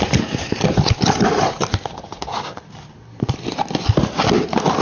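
Cardboard packaging of a trading-card deck being handled, its inner cardboard piece bent down: a quick run of crackles, taps and rustles, with a short lull about three seconds in.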